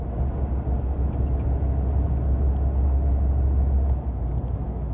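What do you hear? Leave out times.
Steady low engine and road rumble heard from inside a vehicle cab cruising on a motorway, with tyre noise and a few faint rattles.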